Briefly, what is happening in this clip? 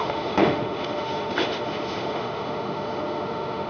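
Salt and pepper shakers being handled over a stainless saucepan.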